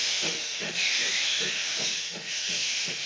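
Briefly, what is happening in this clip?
Steam locomotive working slowly with its cylinder drain cocks open.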